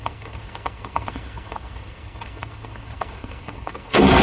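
Light rain pattering, then about four seconds in a single shot from a Browning BAR Mk3 semi-automatic rifle in .308 Winchester, its report rolling away slowly.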